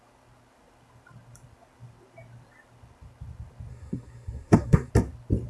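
Hands working soft slime on a tabletop: fingertips pressing and patting it with soft low thumps, then a quick run of three or four sharp clicks near the end as a flattened piece is peeled up off the table.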